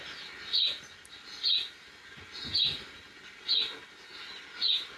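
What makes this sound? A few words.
television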